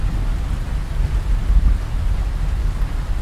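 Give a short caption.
A 1979 Mercedes-Benz NG 2626 truck's diesel engine running with a deep rumble.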